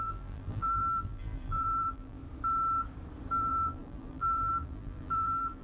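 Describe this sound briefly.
Backup alarm beeping at a steady, even pace over a diesel engine running: heavy equipment moving in reverse.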